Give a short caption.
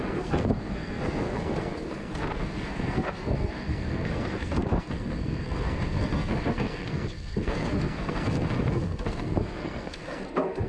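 Mountain bike riding fast down a dirt flow trail: knobby tyres rolling over packed dirt and leaves, the bike knocking and rattling over bumps.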